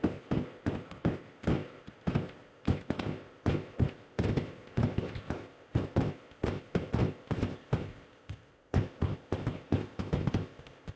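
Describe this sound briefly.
Fireworks finale: a rapid barrage of aerial bursts, dozens of sharp bangs following one another with hardly a pause.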